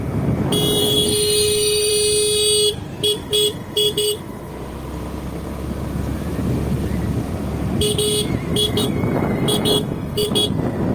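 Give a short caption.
Vehicle horn honking over the steady running noise of a motorcycle on the move.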